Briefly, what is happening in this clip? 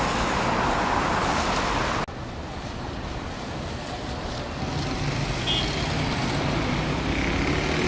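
City traffic on a rain-wet avenue: cars and buses passing with tyre noise on the wet road.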